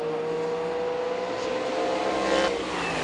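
Sauber-Mercedes C11's 5.0-litre twin-turbo V8 race engine pulling under acceleration, its note climbing slowly, then dropping sharply in pitch about two and a half seconds in.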